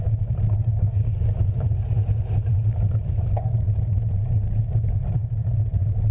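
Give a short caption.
Cyclocross bike riding over a rough, leaf-covered forest track, heard through a handlebar-mounted camera: steady rumble and rattle of tyres and frame vibration with wind on the microphone.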